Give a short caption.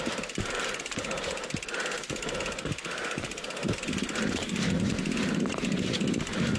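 Mountain bike being ridden over snowy ground: the chain and bike parts rattle, with irregular sharp clicks and knocks throughout.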